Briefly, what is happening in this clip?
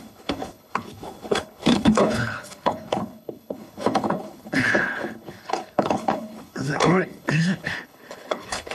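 Snowmobile starter motor being worked by hand into its mounting bore in the aluminium engine casing: irregular metal clicks, knocks and rubbing as it is lined up, with some low voice sounds from the mechanic.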